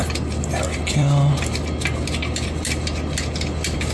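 Scattered light metallic clicks and ticks as bolts, the fuel injector removal tool and other parts are handled in an engine bay. A brief hummed tone comes about a second in, over a steady low hum.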